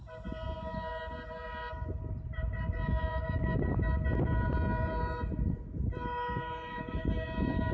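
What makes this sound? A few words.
train horn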